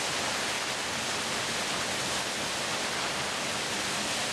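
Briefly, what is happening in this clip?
Rain-swollen waterfall pouring over rock into a ravine: a steady, loud rush of falling water.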